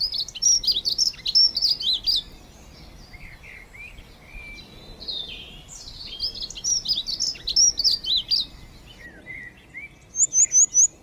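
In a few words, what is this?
songbird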